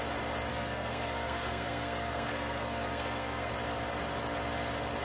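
Steady mechanical hum and hiss with several constant tones underneath, unchanging throughout, with only a few faint ticks and no clear footsteps or voices.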